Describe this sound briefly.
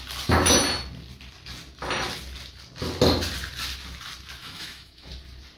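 Knocks and clinks of small metal parts and tools being picked up and set down on a wooden workbench: a few separate strikes.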